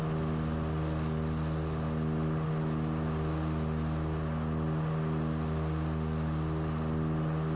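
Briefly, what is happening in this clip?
The twin Rotax 912 four-cylinder engines of a Tecnam P2006T at takeoff power, heard from inside the cockpit as the plane lifts off and climbs. Their steady drone has a slow, regular pulsing.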